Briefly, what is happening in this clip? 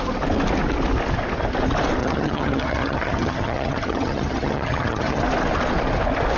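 Steady rushing and rumbling riding noise of an electric mountain bike rolling along a dirt track, with wind on the microphone.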